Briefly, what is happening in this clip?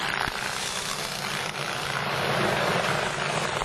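Antique board-track racing motorcycles' engines running hard at speed on a dirt track, the noise swelling and fading several times as the bikes pass.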